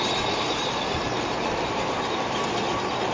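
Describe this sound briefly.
Garden-railway model trains running on outdoor track: a steady mechanical rolling noise from the wheels and motors.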